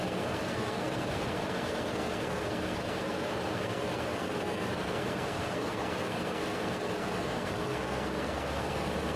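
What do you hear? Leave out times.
Steady road noise with a low hum of idling vehicle engines.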